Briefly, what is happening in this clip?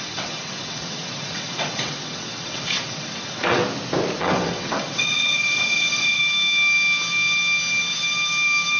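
Paint sprayer spraying.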